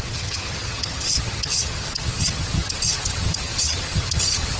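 Steel striker scraping down a ferrocerium rod in short, repeated strokes, about a dozen rasping scrapes at an uneven two to three a second: repeated strikes to throw sparks into tinder that has not yet caught.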